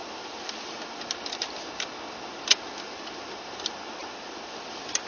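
Steady cabin noise of a stationary car with its engine idling, picked up by a dashcam microphone, with a few scattered sharp clicks, the loudest about two and a half seconds in.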